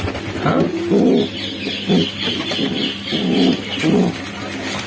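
Domestic pigeon brooding on its nest, giving short, low coos several times as a hand reaches under it: the defensive calls of a sitting bird guarding its nest, which pecks at the hand.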